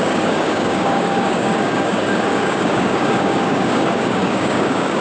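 Steady, loud rush of churning white water in a wild-river water slide channel.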